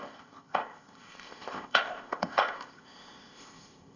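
Light metallic clinks and knocks, about six of them spread over the first three seconds, as a cast aluminium intake manifold end casting and its fittings are handled and shifted on an air-cooled VW Type 1 engine.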